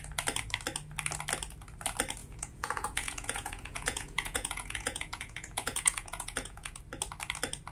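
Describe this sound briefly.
Fast, continuous typing on a Royal Kludge RK71 mechanical keyboard fitted with Feker Panda switches, a rapid stream of key clicks and clacks.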